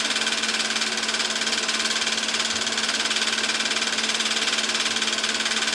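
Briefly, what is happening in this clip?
Film projector running during a home-movie transfer: a steady mechanical whir with a constant low hum.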